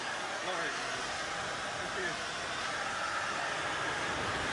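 Steady, loud rushing noise with faint voices underneath.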